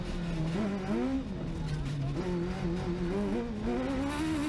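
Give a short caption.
Suzuki two-wheel-drive rally car's engine revving hard at full stage pace, its pitch climbing and dropping again and again through gear changes and lifts.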